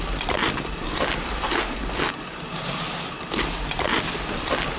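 Toothpick working between teeth: a run of irregular short clicks and scrapes close to the mouth.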